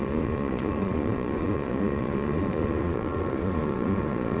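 Butter melting and sizzling in hot olive oil in a non-stick frying pan, with scattered faint pops over a steady low hum.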